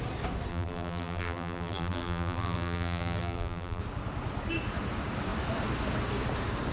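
Motorcycle engines running at a roadside stop, with highway traffic noise. One engine grows louder for about a second, about three seconds in.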